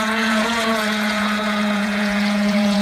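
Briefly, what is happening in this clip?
Electric motor of a 1/12-scale radio-controlled Bluebird K3 model hydroplane whining steadily as the boat runs on the water, its pitch wavering up and down.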